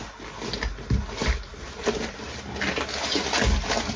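Paper and the plastic-covered canvas of a diamond painting kit rustling and crinkling as they are unrolled and handled on a wooden table, with a few soft knocks and one louder thump near the end.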